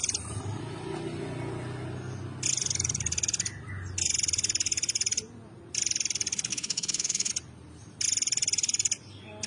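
A caged murai air mancur songbird singing a series of very rapid, buzzy, rattling trill phrases, each about a second long, with short pauses between them. A low rumble fills the first couple of seconds, before the trills begin.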